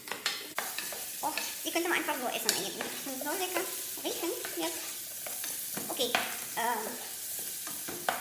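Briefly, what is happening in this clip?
Sliced carrots sizzling in olive oil in a saucepan while a spoon stirs them, clicking and scraping against the pot.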